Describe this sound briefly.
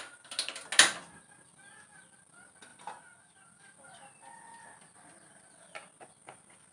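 Chickens clucking and a rooster crowing faintly in the background, with a few sharp knocks of kitchen utensils.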